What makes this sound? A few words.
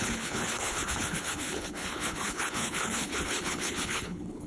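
shoe brush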